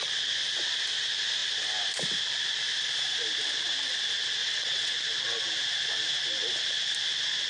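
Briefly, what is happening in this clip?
Steady chorus of insects, a continuous high-pitched drone, broken by a few sharp clicks.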